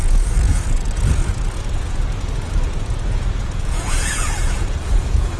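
Wind buffeting the microphone with a steady low rumble, and a vehicle passing on the highway bridge alongside about four seconds in.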